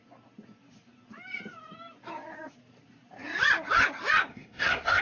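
A cat gives a wavering, drawn-out meow, then a shorter one. From about three and a half seconds in comes a quick run of about seven short, loud yaps from a puppy.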